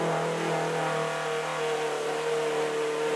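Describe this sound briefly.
Red Bull RB7 Formula One car's 2.4-litre Renault V8 running on the stand.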